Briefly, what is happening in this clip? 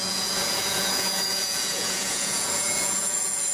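Norfolk Southern double-stack intermodal train rolling past: a steady, loud rumble and clatter of well-car wheels on the rails, with thin, high, steady squeal tones from the wheels.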